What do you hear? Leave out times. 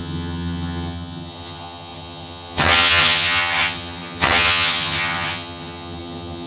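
Four single shots from a suppressed Heckler & Koch G36 rifle.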